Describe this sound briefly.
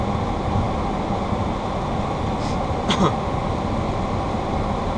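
Steady rumbling flight-deck noise of a Boeing 737-800 taxiing after landing.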